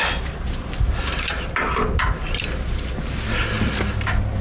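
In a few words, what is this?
person climbing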